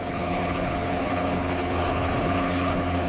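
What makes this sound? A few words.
boat engine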